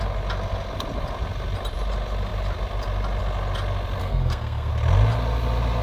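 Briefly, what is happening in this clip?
Yanmar AW82V crawler combine harvester's diesel engine running steadily as the machine drives onto a tractor's flat deck, with scattered sharp clanks.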